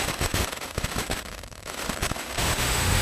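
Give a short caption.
Static hiss from an analog TV tuner's audio on a weak, fading channel that apparently carries no sound. The noise crackles on and off in ragged bursts with short silent gaps.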